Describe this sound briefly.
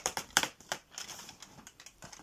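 Fingers tearing open a perforated cardboard door on a Maltesers chocolate advent calendar and crinkling the foil tray behind it.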